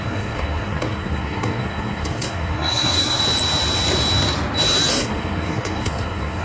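Cordless drill-driver driving a terminal screw down onto a wire's ring terminal on a UPS terminal block: a few light clicks, then the motor runs with a high whine for under two seconds about two and a half seconds in, followed by a shorter, louder burst as the screw is snugged down.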